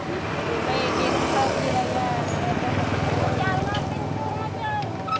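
Indistinct voices over a steady low background rumble, with a few short high squeaks about three and a half and four and a half seconds in.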